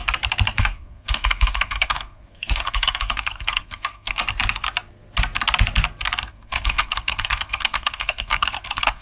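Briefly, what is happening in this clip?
Fast computer-keyboard typing: runs of rapid key clicks, each broken off by a short pause, several times over.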